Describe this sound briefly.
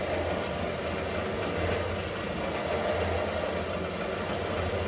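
A 2 m³ electric vertical-auger feed mixer running, its auger churning chopped straw in the tub. It gives a steady machine drone with a low hum.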